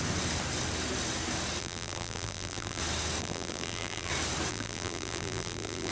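A domestic cat meowing faintly, one short meow a little past the middle.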